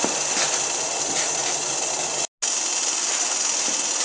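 Steady hiss with a few faint crackles from a small wood-gas stove burning pellets, its flame keeping a steel bowl of water boiling evenly. The sound drops out for a moment about halfway through.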